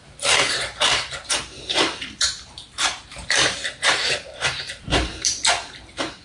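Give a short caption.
Close eating sounds of spicy cucumber salad: a run of short, sharp chewing and mouth smacks.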